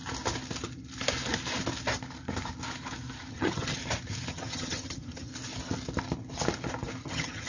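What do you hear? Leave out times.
Plastic packaging crinkling and tearing as a bubble mailer and the plastic sleeve inside it are opened and handled.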